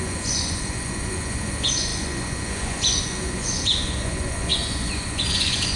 Beyoğlu/Istanbul Province, Turkey - Birds Early morning
Birds and electrical transformer. 2x DPA omni mics, Dat recorder